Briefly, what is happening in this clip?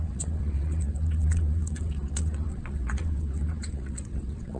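A tabby cat chewing and lapping wet food from a plate, with quick irregular clicks and smacks throughout. A low steady rumble runs underneath.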